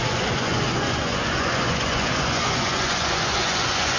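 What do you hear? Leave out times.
Model electric trains running around a layout: a steady rumble of wheels and motors on the track.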